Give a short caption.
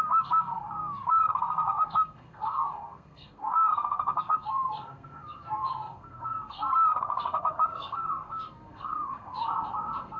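Zebra doves (perkutut) calling over and over.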